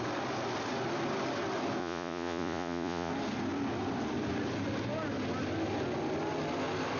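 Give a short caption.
A field of IMCA Modified dirt-track race cars with V8 engines running hard together, a loud, steady mass of engine noise.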